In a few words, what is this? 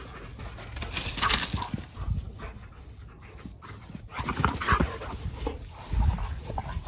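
dog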